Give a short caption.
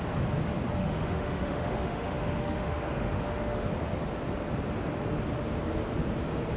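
Airliner jet engines at a distance.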